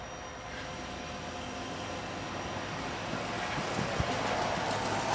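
Diesel freight locomotives approaching: a steady engine drone and rumble that grows louder throughout.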